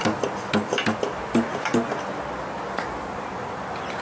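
Selmer Chorus 80J trumpet's Monel piston valves being worked by hand, making a quick run of clicks and short pops, with one more click about three seconds in. The valves are tight-fitting, with great compression.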